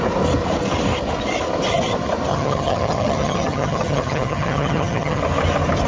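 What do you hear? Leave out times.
Heavy diesel engines of earthmoving machinery (bulldozer and dump trucks) running steadily under work.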